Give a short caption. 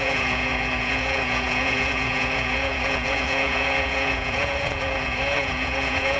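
Suzuki GSX-R 750 inline-four motorcycle engine in a golf cart, running at high, steady revs under load while climbing a sand dune.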